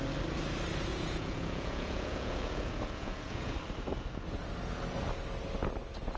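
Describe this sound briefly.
Road traffic heard from a moving scooter: a steady rumble of nearby car, jeepney and motorcycle engines around the rider.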